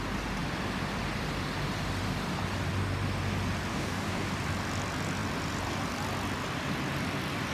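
Distant low rumble of an Airbus A330-343's Rolls-Royce Trent 700 jet engines passing high overhead, swelling slightly two to three seconds in and otherwise steady.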